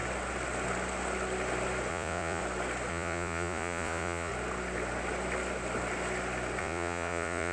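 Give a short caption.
Outboard motor of an inflatable boat running steadily at slow trolling speed, with water rushing past the hull.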